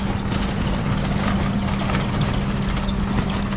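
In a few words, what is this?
vehicle engine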